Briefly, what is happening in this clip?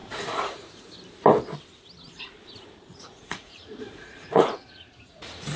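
A cleaver chopping beef heart into chunks on a wooden cutting board.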